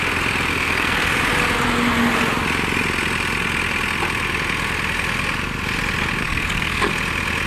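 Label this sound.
backhoe loader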